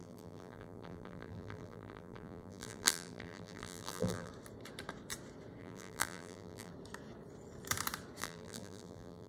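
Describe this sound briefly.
Paper stickers being peeled from their sheets and pressed onto a planner page: quiet, irregular rustles, small peeling sounds and light taps scattered throughout.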